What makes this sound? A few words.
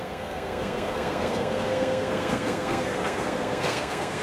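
freight train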